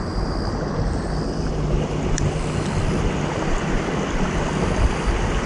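Steady wind noise on the microphone, with one sharp click about two seconds in.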